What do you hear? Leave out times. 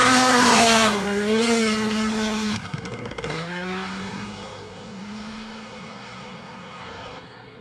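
Rally car engines at full throttle on a stage pass, in several spliced shots.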